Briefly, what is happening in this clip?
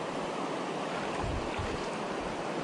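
Steady rush of river water around an action camera held at or just under the surface, with a few faint ticks and low bumps from the camera moving in the water.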